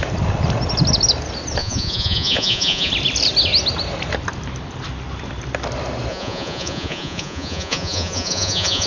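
A songbird singing in runs of rapid high trills, twice, over steady low background noise.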